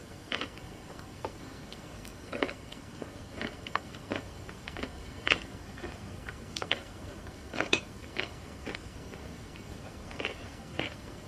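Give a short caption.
Close-miked eating of a vegan chocolate peanut butter ice cream sundae: chewing with irregular wet mouth clicks and smacks, and occasional taps of a metal spoon against a glass bowl.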